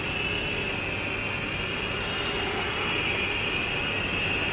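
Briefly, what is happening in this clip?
Homemade mini remote-controlled helicopter in flight, its small electric motors and rotors giving a steady high whine that wavers slightly in pitch.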